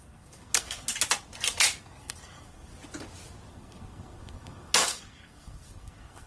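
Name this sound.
air rifle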